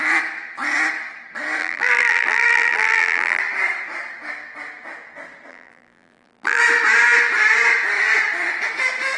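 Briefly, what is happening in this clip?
Single-reed J-frame duck call blown in mallard-style runs of rapid quacks, about five runs, each starting loud and tailing off.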